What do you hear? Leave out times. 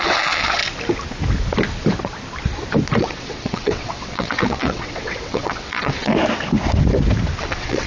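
Small fishing boat at sea: irregular knocks and low thumps.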